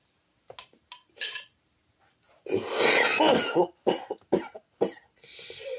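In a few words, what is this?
cough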